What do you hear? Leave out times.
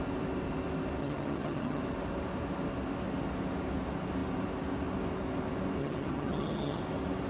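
Steady hum of a South Western Railway electric multiple unit standing at a platform, its onboard equipment running, with a thin constant whine over it.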